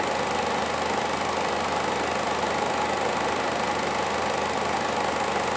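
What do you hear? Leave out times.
Film projector running steadily: a constant mechanical whir with hiss.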